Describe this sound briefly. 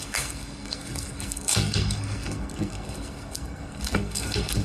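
Plastic protective wrapping rustling and brass lamp fittings clicking as they are handled, a few sharp clicks among softer rustles.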